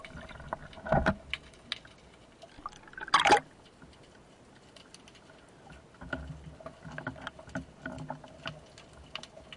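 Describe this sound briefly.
Underwater recording from a speargun-mounted camera: a steady hum.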